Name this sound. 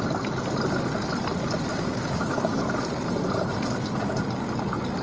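background noise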